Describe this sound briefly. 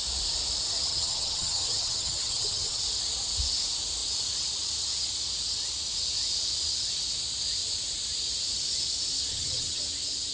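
Steady, high-pitched chorus of insects singing in a field, unbroken throughout.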